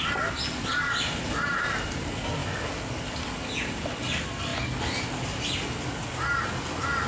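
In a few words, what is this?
myna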